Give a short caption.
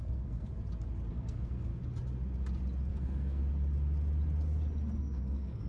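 Campervan engine and road noise heard from inside the cab.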